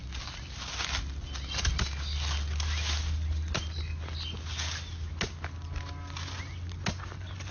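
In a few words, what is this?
digging tool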